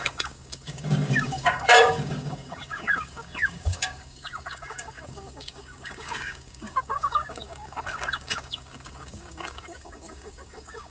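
A flock of backyard chickens clucking in short, scattered calls as they crowd in to peck at freshly dumped vegetable and apple scraps, with one sharp, louder sound about one and a half seconds in.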